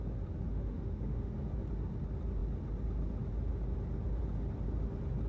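Steady low rumble inside a semi-truck's cab driving at highway speed: engine and road noise, with a faint steady hum.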